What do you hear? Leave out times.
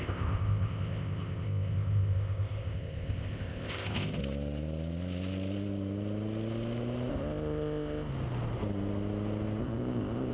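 Nissan 240SX's four-cylinder engine running under road and wind noise, heard from a camera mounted on the outside of the car while it drives at a steady speed.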